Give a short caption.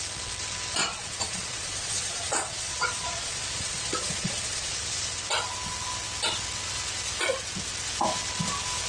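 A badminton rally.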